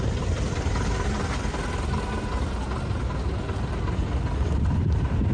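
Street traffic: vehicle engines running and passing on a busy road, a steady low rumble that swells briefly about four and a half seconds in.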